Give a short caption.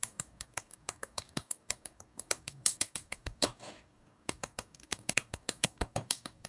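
Tiny plastic micro-bricks from a Petit Block kit clicking and clattering as they are handled and pressed together by hand: quick, irregular runs of clicks with short pauses.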